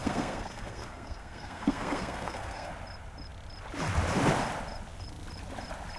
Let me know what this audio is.
HARBOR AT NIGHT AMBIENCE
Night harbor atmosphere, sound of the sea, boats and crickets.
PUERTO DE NOCHE
Ambiente nocturno de puerto, sonido del mar, barcos y grillos.